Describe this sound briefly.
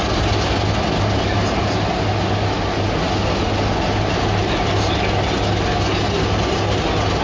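Class 25 diesel locomotive D7612's Sulzer engine idling steadily at the station, a continuous low hum.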